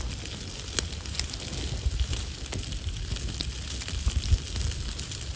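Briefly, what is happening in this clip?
Wood campfire crackling with scattered sharp pops over a steady sizzling hiss, as slices of meat sear on hot stones set around the fire.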